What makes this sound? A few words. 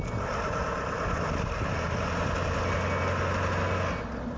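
truck engine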